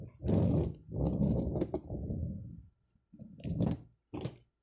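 Hands handling a plastic toy monster truck: rubbing and rustling for about two seconds, then a few sharp clicks and knocks as the truck is set down on the bench, the loudest a little before the end.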